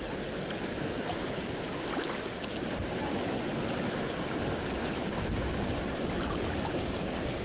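Steady rushing outdoor noise with a few light knocks and one dull thump about five and a half seconds in.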